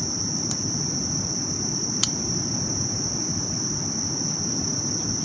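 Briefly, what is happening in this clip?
Steady, high-pitched chorus of insects shrilling without a break.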